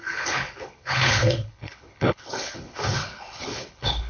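Handling of a small electric water pump during reassembly: a series of short knocks and scrapes as the stainless-steel pump housing and motor body are worked together, the loudest about a second in.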